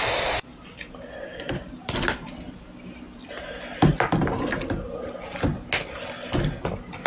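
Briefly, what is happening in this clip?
Table and utensil sounds: a plastic container knocked and tapped as cooked rice is turned out into leftover soup broth in a plastic meal-kit tray.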